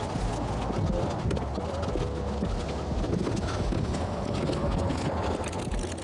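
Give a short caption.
Many small irregular ticks and taps of raindrops hitting the camera, over a steady low wind rumble.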